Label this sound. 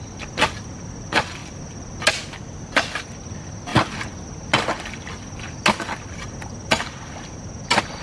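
wood chopping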